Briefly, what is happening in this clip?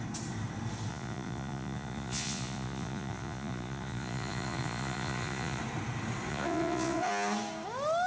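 Fire engine pulling out of its station.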